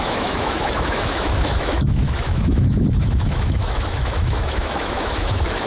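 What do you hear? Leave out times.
Steady outdoor rushing noise.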